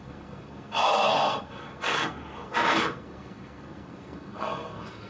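A man's sharp breaths or gasps: a longer one about half a second in, two short ones soon after, and a faint one near the end.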